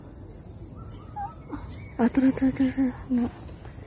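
Insects trilling steadily in a high, fast, even pulse. A little past two seconds in, a low call of about five short, even hoots stands out above it.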